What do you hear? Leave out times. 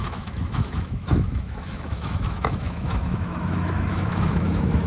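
An engine runs steadily, heard under wet concrete being tipped from a plastic pan into a steel ring mould, with a few short knocks and scrapes.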